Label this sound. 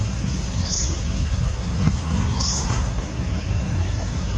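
bird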